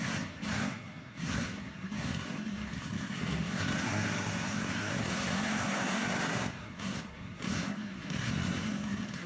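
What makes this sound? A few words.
model aircraft engine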